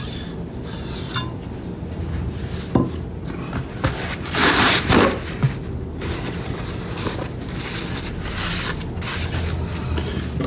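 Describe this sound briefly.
A diamond plate rubbed back and forth over a wet waterstone, a steady gritty scraping as the stone's face is flattened and cleaned.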